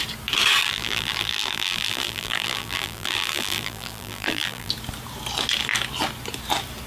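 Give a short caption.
Close-up eating of KFC Extra Crispy fried chicken.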